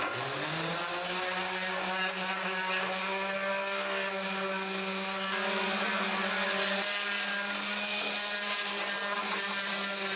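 Electric random orbital sander with 80-grit paper starting up, its motor rising in pitch over about a second to full speed. It then runs steadily with a hiss of abrasive against a wooden 2x4 handle.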